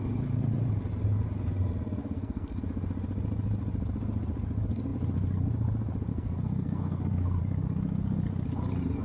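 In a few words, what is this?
motorcycle engine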